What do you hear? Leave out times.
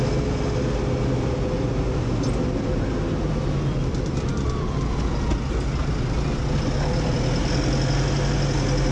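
New Holland T4.75 tractor's four-cylinder diesel engine running under way, heard from inside the cab.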